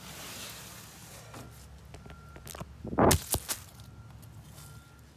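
Rustling handling noise on a phone's microphone, with one heavy thud about three seconds in and a sharp knock right after it.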